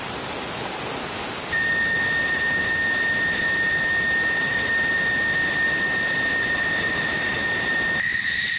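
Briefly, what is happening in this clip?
F-16 Fighting Falcon jet engine running: a loud rushing jet noise with a steady high-pitched turbine whine.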